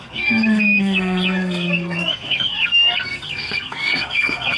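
A pen of young chickens and turkeys peeping, many short high chirps one after another, with a longer, lower, slightly falling call of under two seconds near the start.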